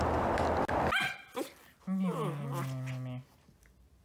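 A steady outdoor rushing noise cuts off about a second in. A husky puppy then gives a short high yip, and a little later a longer, lower, drawn-out cry that sags in pitch before stopping.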